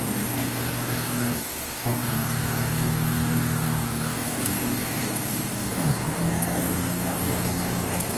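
Miele canister vacuum cleaner running with an electric powerbrush head on carpet: a steady suction rush with a low motor hum. The hum drops out briefly about two seconds in, then dips in pitch and comes back up a little after six seconds.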